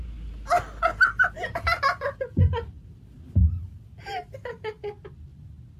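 A person giggling and laughing in quick, broken bursts while the soles of her feet are tickled. Two dull thumps come midway.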